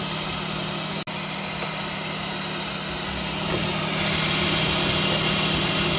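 3D printer's fans and motors running with a steady hum, growing louder and hissier about four seconds in as printing carries on; a momentary dropout cuts the sound about a second in.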